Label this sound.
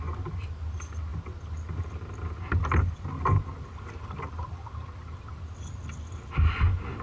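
kayak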